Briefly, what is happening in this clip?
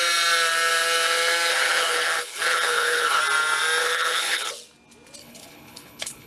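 Corded jigsaw cutting plywood along a curved line, its motor running with a steady whine.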